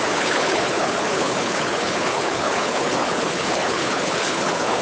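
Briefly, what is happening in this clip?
Mountain river water flowing, a steady, unbroken rush of water.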